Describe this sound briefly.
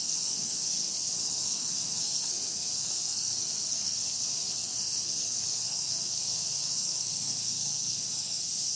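Steady, high-pitched chorus of insects buzzing without a break.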